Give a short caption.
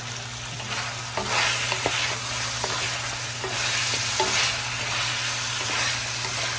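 Diced pork sizzling in hot oil in a metal wok while a wooden spatula stirs it, scraping across the pan in repeated strokes.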